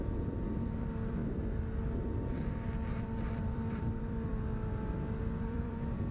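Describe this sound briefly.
Kawasaki Z900 inline-four motorcycle engine heard from the rider's seat over wind rush.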